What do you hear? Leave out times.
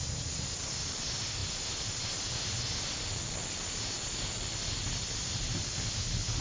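A narrow gauge steam locomotive hauling a train approaches and passes close, venting steam.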